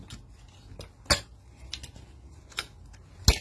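Handling noise from folded T-shirts being lifted off a stack: a handful of sharp clicks and rustles at irregular intervals, the loudest about a second in and again near the end.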